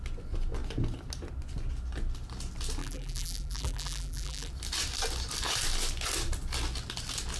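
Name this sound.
card pack wrapper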